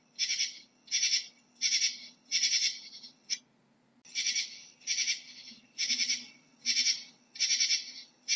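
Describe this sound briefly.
Katydid calling.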